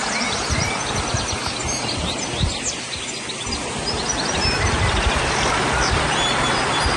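Shallow rocky stream rushing over stones, quieter in the middle and fuller again from about four and a half seconds in, with small birds chirping and singing over it. One brief knock about two and a half seconds in.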